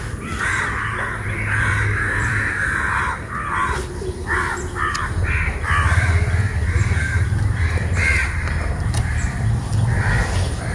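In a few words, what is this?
bird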